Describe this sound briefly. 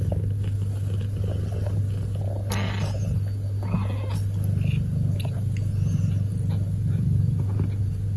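A nursing mother cat purring steadily in a low continuous hum.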